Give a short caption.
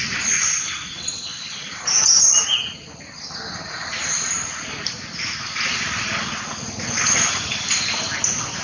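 Birds chirping and calling faintly over outdoor background noise.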